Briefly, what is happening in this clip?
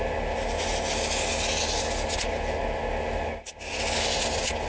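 A small blade slicing down through the tightly wound layers of a thread spool: a steady crunchy rasp of threads being cut, with a few sharp snaps.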